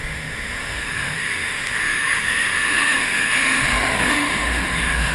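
Distant snowmobile engine running, growing louder over the first few seconds.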